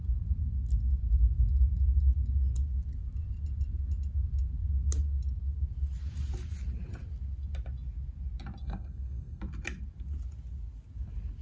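Scattered small metal clicks and ticks of circlip pliers and a steel circlip being worked into the groove of a suspension fork stanchion, over a steady low hum.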